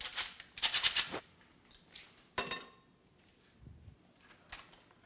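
Metal hand-crank flour sifter rasping in two short bursts, then a single sharp clink of metal on a ceramic bowl about two and a half seconds in, followed by a few faint light knocks.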